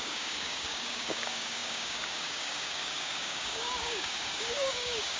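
Steady rushing of a forest waterfall. Indistinct voices come in about three and a half seconds in.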